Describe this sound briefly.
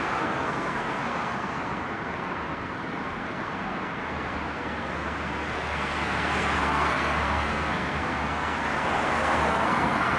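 Fire brigade equipment van's German two-tone siren (Martinshorn) sounding its alternating high-low tones.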